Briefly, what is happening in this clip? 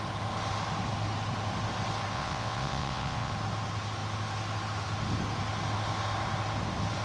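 Diesel farm machinery engine running steadily: a low drone with a faint, even whine on top.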